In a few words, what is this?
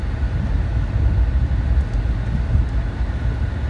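car interior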